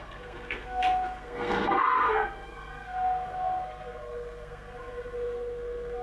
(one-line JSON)
{"title": "private concert, nov 22, 2007 - Köln, private concert, nov 22, 2007", "description": "excerpt from a private concert. playing: dirk raulf, sax - thomas heberer, tp - matthias muche, trb", "latitude": "50.94", "longitude": "6.94", "altitude": "57", "timezone": "GMT+1"}